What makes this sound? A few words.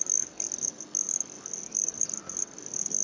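insect, hummingbird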